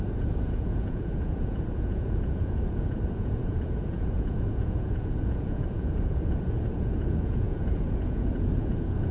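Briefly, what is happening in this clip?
Road traffic driving through an intersection on snow-packed streets: a steady low rumble of cars and trucks passing.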